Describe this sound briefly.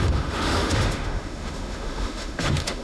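Irregular heavy knocks, thumps and scrapes of an old Detroit Jewel cookstove's metal body being rocked corner to corner and walked across a deck and through a doorway.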